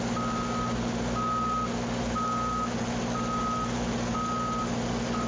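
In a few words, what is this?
reversing alarm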